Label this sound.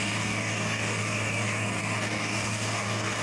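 tractor engine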